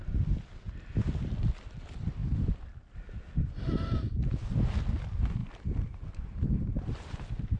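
Wind gusting on a helmet camera's microphone in irregular low rumbles, with a short high tone about halfway through.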